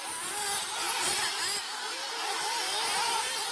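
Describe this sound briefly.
Several RC off-road race cars' motors whining at high pitch, rising and falling as the cars speed up and brake around a dirt track.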